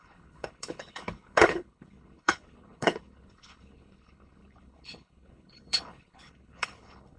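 Scattered sharp knocks and clinks of dishes and utensils being handled, the loudest about one and a half seconds in.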